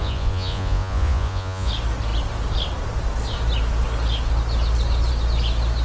Srem, Andrew's house, backyard - backyard in the morning
Gmina Śrem, Poland, 12 August 2012